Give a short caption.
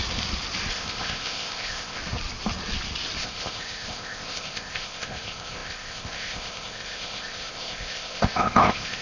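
Mountain bike rolling along a wet dirt singletrack: a steady crackling hiss of tyres and bike.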